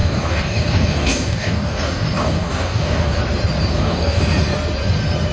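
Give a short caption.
Potash covered hopper cars of a freight train rolling past close by: a steady low rumble of steel wheels on rail with a thin wheel squeal over it and a few sharp clicks.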